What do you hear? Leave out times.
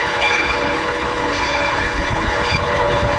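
Steam locomotive No. 1003's whistle blowing one long, steady chord of several tones.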